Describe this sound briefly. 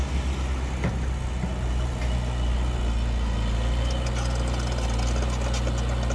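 Diesel engine of heavy earthmoving equipment running steadily, with faint wavering higher tones over the drone.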